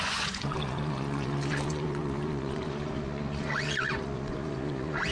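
Splash of a released tautog dropping into the water, then a boat engine's steady hum that comes in abruptly under a second in and holds one pitch, with a few short high chirps over it.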